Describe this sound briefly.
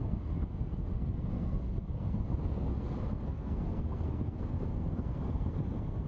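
Wind buffeting the microphone of a camera on a moving motorcycle, with the motorcycle's engine running underneath; the loud rumble stays steady throughout.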